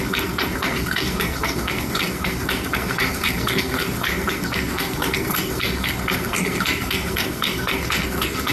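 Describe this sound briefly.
A cat lapping water from a pet water fountain.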